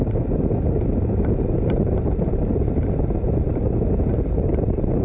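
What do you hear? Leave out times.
Motorcycle riding at low speed: steady wind noise on the microphone mixed with the bike's engine running.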